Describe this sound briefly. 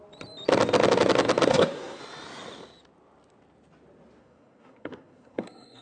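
Socket tool backing out 7 mm bumper-cover screws.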